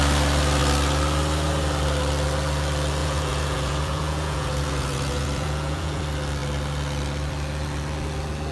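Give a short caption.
Sonalika GT22 mini tractor's diesel engine running steadily under load as its rotavator puddles a flooded paddy field, with a rushing churn of mud and water.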